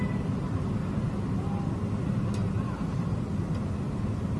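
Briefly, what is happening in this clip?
Steady street noise with a low rumble of passing traffic.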